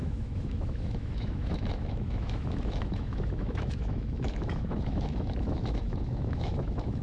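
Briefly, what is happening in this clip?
Wind rushing over the microphone during a mountain-bike ride, a heavy steady rumble, with many short clicks and rattles scattered through it.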